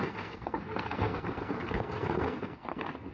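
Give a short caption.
Dried corn cobs being poured from a paper sack into a metal barbecue firebox.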